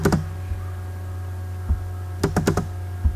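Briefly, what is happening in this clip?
Computer keyboard keystrokes in four quick bursts of a few keys each.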